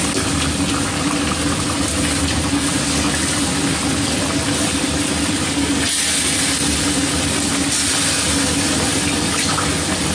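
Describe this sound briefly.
Thick spice paste bubbling and sizzling in a karahi with hilsa fish pieces in it, as the fish is lightly fried in the masala. A steady low hum runs underneath, and there are a few sharp knocks.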